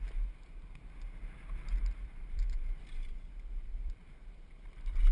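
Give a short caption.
Mountain bike ridden downhill, heard from a helmet-mounted camera: steady rumble of wind and tyres with the bike rattling over the ground.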